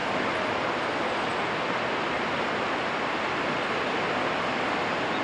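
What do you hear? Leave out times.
Steady rushing of a shallow, fast-flowing river running over rapids and around bridge piers.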